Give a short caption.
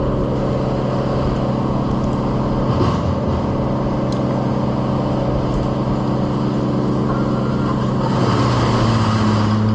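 An engine running steadily at a constant speed.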